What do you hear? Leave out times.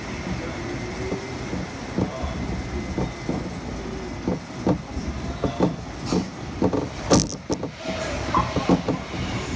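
Seoul Metro Line 2 chopper-controlled (Mitsubishi Electric) electric train heard from inside the car as it pulls away from the station and accelerates.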